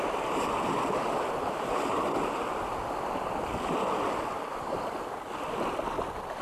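Small waves washing up and draining back over a sand beach, a steady hiss of surf that swells and fades every second or two.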